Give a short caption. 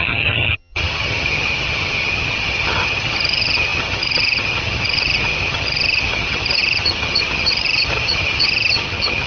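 Night-calling insects such as crickets.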